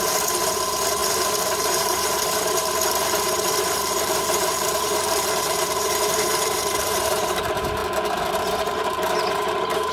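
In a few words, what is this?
drill press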